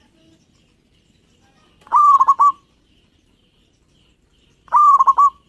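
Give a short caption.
Zebra dove (perkutut) cooing.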